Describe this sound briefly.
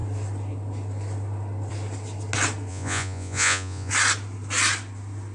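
Dough scraper chopping rolls of gnocchi dough on a wooden board.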